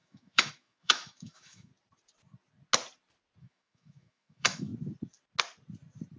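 About six sharp taps or clicks on a hard surface, unevenly spaced, with low handling and rubbing noise between them.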